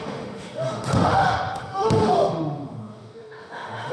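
Two sharp slaps on the canvas of a wrestling ring, about a second apart, each with a short shout.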